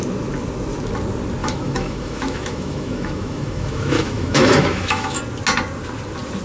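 Light clicks and scrapes of a worm-drive Jubilee hose clip being screwed tight on a rubber gas hose at a gas bottle's regulator. A louder knock comes about halfway through and a sharper one near the end, over a steady low hum.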